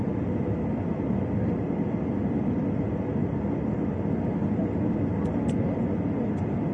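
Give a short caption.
Airliner cabin noise in flight: the jet engines and rushing air make a steady, even drone, with a faint steady whine above it.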